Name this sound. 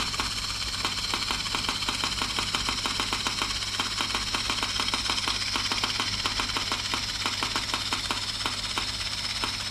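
dental scanner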